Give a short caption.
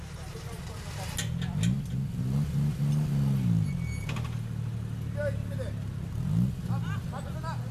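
Off-road 4x4's engine idling.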